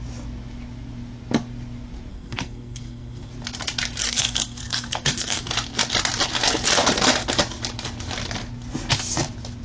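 Foil wrapper of a Panini Crusade trading-card pack crinkling and tearing as it is opened by hand: a couple of single clicks first, then a dense run of crackles through the middle and a short burst near the end.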